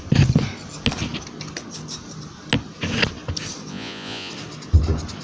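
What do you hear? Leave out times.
A colouring pen scratching on paper in short strokes, close to the microphone.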